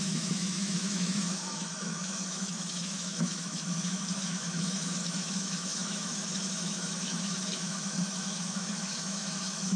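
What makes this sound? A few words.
water tap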